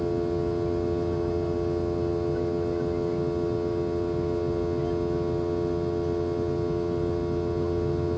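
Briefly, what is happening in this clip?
Steady in-flight cabin drone of a Boeing 717's rear-mounted Rolls-Royce BR715 turbofans, with a couple of clear humming tones over a deep rumble, unchanging throughout.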